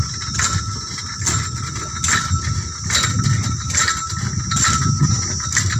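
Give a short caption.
Iron pipe of a hand-bored tube well being twisted into the ground with a lever.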